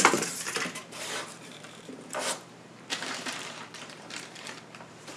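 Styrofoam and cardboard packing being pulled out of a box and handled: a few loud scraping, crunching strokes at the start, then fainter scattered rustles and scrapes.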